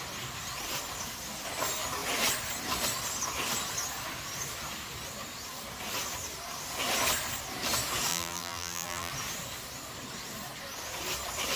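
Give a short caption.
Electric slot cars racing round a multi-lane track: the high whine of their small motors and the hiss of the cars on the track, swelling each time a pack of cars passes, several times over.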